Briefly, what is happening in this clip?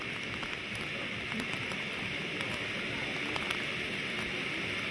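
Triplex TXF566 'Rain' ground fountain firework burning: a steady spraying hiss with scattered sharp crackles, growing louder as the spark column builds.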